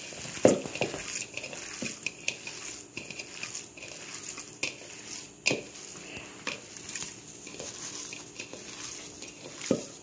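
Hands squeezing and mixing raw ground chicken with grated cheese and seasonings in a bowl, with occasional sharp clicks of hand against bowl.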